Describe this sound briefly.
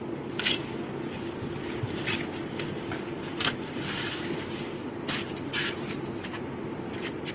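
Zucchini leaves and stems being handled.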